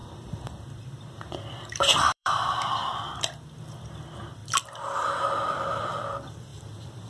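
Bath water moved by a hand: a few sharp drips and splashes with short stretches of trickling, sloshing water.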